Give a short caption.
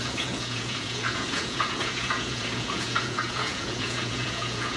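Chicken tenders frying in hot cooking oil: a steady sizzle with many small scattered pops and crackles, over a low steady hum.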